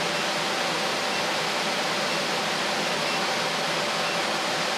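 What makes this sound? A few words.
air purifier fan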